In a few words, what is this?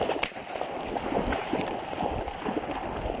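shotgun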